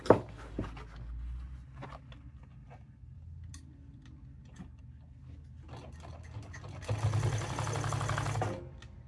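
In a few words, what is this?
sewing machine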